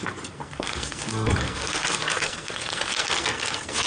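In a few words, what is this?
newspaper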